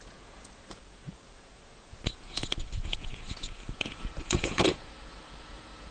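Small clicks and rustling from handling at a computer desk, ending in two sharp clicks in quick succession about two-thirds of the way through.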